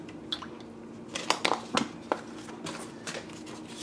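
Light handling noises on a workbench: a handful of short rustles and clicks as the knives and a piece of sandpaper are picked up, over a faint steady hum.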